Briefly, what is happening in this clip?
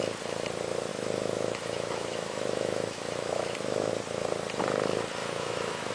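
Tabby kitten purring close up, a low, rough purr in short stretches with brief breaks between breaths.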